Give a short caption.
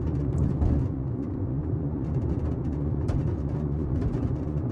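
Cabin noise of a Fiat Doblo cargo van coasting with the clutch held down and no brakes applied: a steady low road-and-drivetrain rumble with a few light rattles. The thumping noise being hunted, heard when braking from the rear, is absent.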